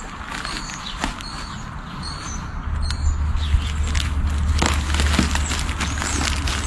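Plastic packing wrap rustling and crinkling as it is pulled off a sheet-metal tractor hood, with a few sharp snaps, the loudest near the end. Birds chirp faintly in the background.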